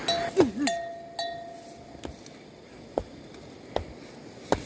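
Sharp metallic clinks and knocks, about one a second, some leaving a short ringing tone, with a brief wavering squeak about half a second in.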